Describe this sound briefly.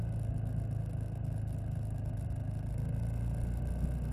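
Citycom scooter's engine running underway, heard from the pillion seat, with a steady low hum.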